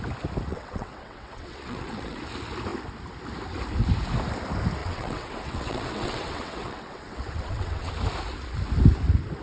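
Small sea waves lapping and washing onto a sandy shore, with gusts of wind rumbling on the phone's microphone; the strongest gust comes about nine seconds in.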